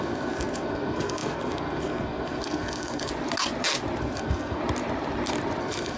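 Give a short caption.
Handling noise against a steady background hum: scattered faint clicks and crackles.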